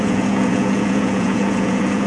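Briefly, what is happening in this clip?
Clicks and knocks of the lid being fitted on a stainless countertop blender jug.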